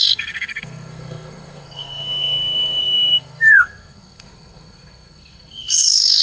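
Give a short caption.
Caged ioras, a female sirtu with a male cipoh, calling.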